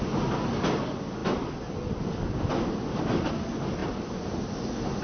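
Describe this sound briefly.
Passenger train running along the track, heard from an open carriage window: a steady rush of rolling and wind noise, with sharp clacks at irregular intervals as the wheels cross rail joints and points.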